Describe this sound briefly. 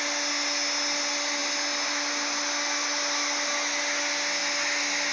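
CNC router spindle, a clamped wood router, running at steady high speed with a small ball-nose bit carving wood on the finishing pass: a loud, unchanging whine over a hiss of cutting.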